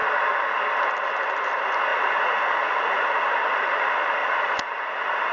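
Kenwood R-5000 communications receiver giving a steady hiss of band noise through its speaker, with no station coming through. A single sharp click comes about four and a half seconds in.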